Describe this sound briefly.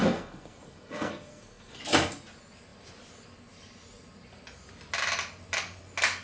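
Tools and metal parts being handled and set down on a steel workbench: scattered knocks and clatters.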